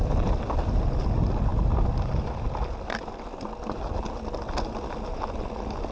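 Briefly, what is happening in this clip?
Canyon Nerve mountain bike riding a rough trail: tyre noise over rock and dirt with frequent rattles and knocks from the bike at each bump.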